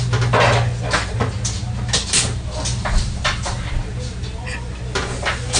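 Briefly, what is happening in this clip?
Scattered light clicks and taps of small soap coffee-bean toppers being handled and pressed onto the top of a soap loaf, over a steady low hum.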